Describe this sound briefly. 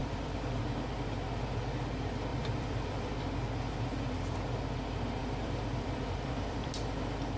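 Egg rolls shallow-frying in oil in a nonstick pan: a steady sizzle over a low hum, with a few faint clicks from tongs and a spatula.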